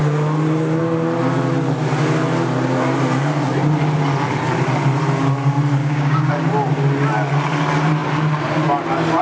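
Several Reliant Robin race cars' engines running together as they lap, a steady drone whose pitch drifts up and down slightly.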